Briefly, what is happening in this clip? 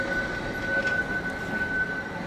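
Tatra KT4D tram running on street track over a steady rumble.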